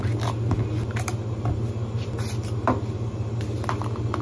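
Takeaway cups being handled as a plastic lid goes onto a paper cup and cardboard sleeves are slipped on: a few light clicks and taps, the sharpest about three seconds in, over a steady low hum.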